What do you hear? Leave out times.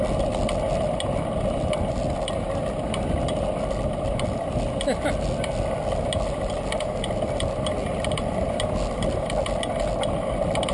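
Bicycle rolling along a concrete pier deck: a steady rolling rumble.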